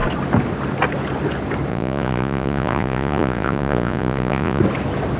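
A motorboat's engine runs at a steady low hum under wind noise on the microphone, with a few light knocks.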